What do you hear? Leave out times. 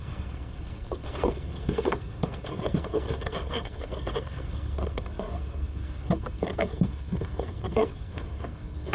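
A hand tool scraping and chopping into dry sandy soil, with soil scooped out by hand, in irregular scrapes and short knocks.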